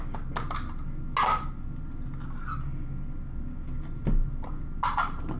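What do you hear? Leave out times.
Plastic wrap and packaging of a hockey card box being torn open and crumpled, with cardboard thunks as the box and packs are handled.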